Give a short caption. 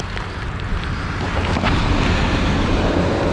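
Wind rushing over the microphone while riding a hybrid bicycle, a steady low rumble with road and tyre noise underneath. A few light clicks come from the bike or the road surface.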